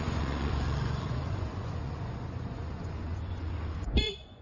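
Motorcycle and car traffic on a city street, with a steady low engine rumble from passing motorbikes. About four seconds in there is a short sharp sound, after which it drops much quieter.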